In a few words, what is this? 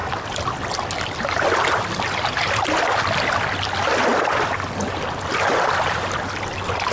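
waves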